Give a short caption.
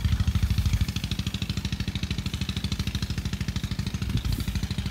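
An engine running steadily with a low, even rumble.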